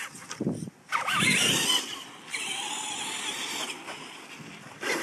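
Traxxas Monster Mutt radio-controlled monster truck driving and sliding on dirt, its drivetrain whining and its tyres scrabbling over the ground in short spurts of throttle, the loudest about one and a half seconds in and again near the end.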